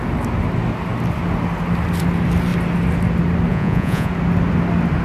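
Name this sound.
street ambience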